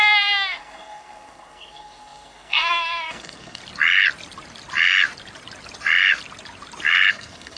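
A sheep bleats twice: one long bleat at the start and a shorter one about two and a half seconds in. Then a duck gives six short, harsh quacks, about one a second.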